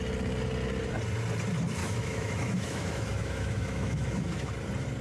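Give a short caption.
Motorboat engine running steadily at cruising speed.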